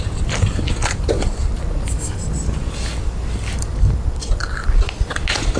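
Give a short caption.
Grey stray cat purring while being petted.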